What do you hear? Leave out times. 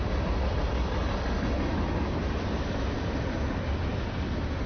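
Freight train of tank cars rolling past, its steel wheels running over the rails with a steady, loud rumble.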